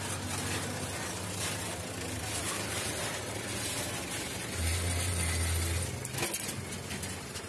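Diesel dump-truck engine running under load as it slowly tows a loaded sand truck whose rear axle has broken. The engine note swells louder for about a second around the middle, then settles back.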